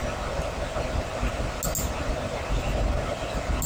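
A few faint computer mouse clicks over near-silent room tone: one at the start, a quick pair about one and a half seconds in, and another at the end, as stair run points are clicked in.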